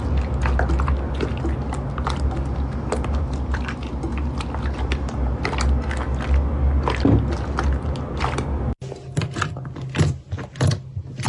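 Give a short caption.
Hands squeezing and kneading beaded slime, a steady crunching and squishing made of many small crackles.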